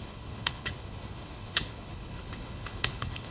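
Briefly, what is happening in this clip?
Small push-buttons on a Garmin Dash Cam 55 clicking as they are pressed to scroll through its settings menu.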